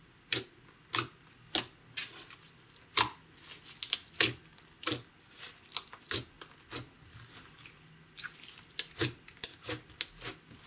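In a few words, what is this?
slime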